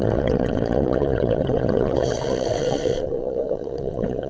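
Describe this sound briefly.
Scuba diver breathing through a regulator underwater, heard through an underwater camera: a steady low rumble of water and bubble noise.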